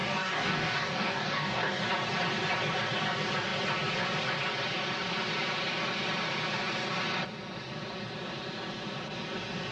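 Articulated steam locomotive working hard, a continuous rushing exhaust noise with no separate beats. It drops abruptly, quieter and duller, about seven and a half seconds in.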